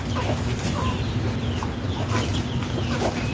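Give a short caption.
Bees buzzing with a low steady hum.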